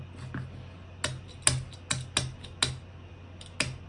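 Several sharp, irregular clicks and taps, about six, from small hand tools (a utility knife and a pin) being handled against a cardboard tube on a wooden tabletop.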